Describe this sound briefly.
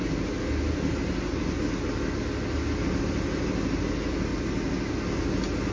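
Fishing boat's engine running steadily underway, a constant low drone, with a hiss of water and wind along the hull.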